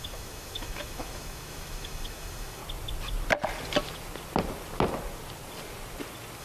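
A handsaw being handled at a wooden footing form: a few faint ticks and rustles, then four sharp knocks in quick succession a little past the middle, the first with a short metallic ring.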